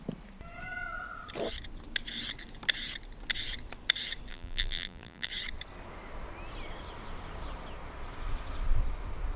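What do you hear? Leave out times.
Meat cleaver chopping peeled potatoes on a wooden cutting board: a run of quick knocks.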